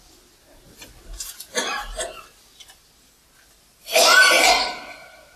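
A person coughing twice, a short cough about one and a half seconds in and a much louder one about four seconds in.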